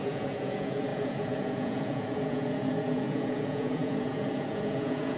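A steady mechanical hum with several low, even tones in a small tiled room.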